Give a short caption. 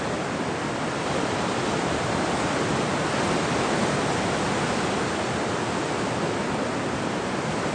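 Ocean surf breaking and washing along a rocky shore.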